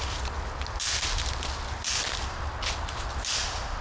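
Airsoft gun fired in single shots: about five sharp cracks at uneven intervals, starting about a second in.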